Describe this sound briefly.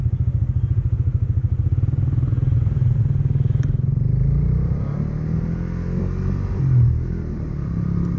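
Onboard sound of a 150 cc single-cylinder underbone motorcycle being ridden: the engine pulls with its pitch rising several times as it accelerates through the gears, over a heavy steady low rumble.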